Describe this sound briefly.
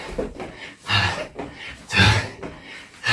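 A man breathing hard from exertion while doing burpees with push-ups.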